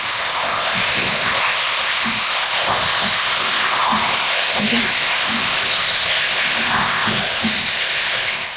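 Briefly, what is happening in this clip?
Raw chicken wings sizzling in hot oil and masala in a pan as they are stirred and fried.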